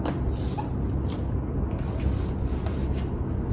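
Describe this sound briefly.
Glossy printed paper album inserts and sleeves being handled and unfolded: faint rustling and light crinkling.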